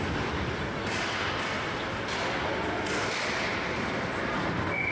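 Ice hockey play in a rink: several sharp knocks of sticks and puck over steady arena noise, then a referee's whistle blown as one steady high note near the end.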